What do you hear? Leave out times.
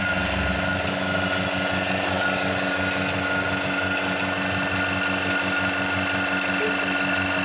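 Bereket mobile milking machine's electric motor and vacuum pump running steadily while milking a cow.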